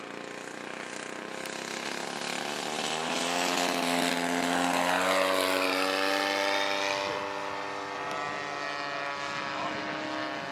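The 26cc petrol engine of a radio-controlled Ryan STA model plane in a fly-by. Its buzz grows louder to a peak about five and a half seconds in, drops in pitch as the plane passes, and then carries on steadily further away.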